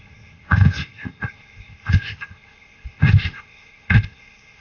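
Kitchen knife chopping long beans on a wooden cutting board: a few separate sharp chops, roughly one a second.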